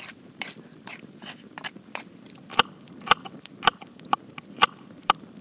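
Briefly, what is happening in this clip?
Kitchen knife chopping green onions on a wooden cutting board.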